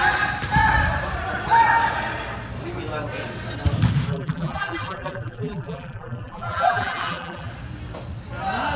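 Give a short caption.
Indoor soccer being played in a large hall: players' voices calling out across the arena, with a few dull thuds of the soccer ball.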